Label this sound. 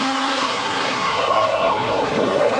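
race car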